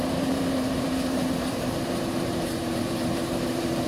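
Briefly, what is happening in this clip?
New Holland 8070 combine harvester running while harvesting rice.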